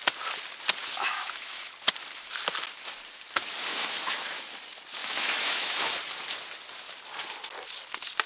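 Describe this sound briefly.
Footsteps crunching and rustling through dry leaf litter and undergrowth.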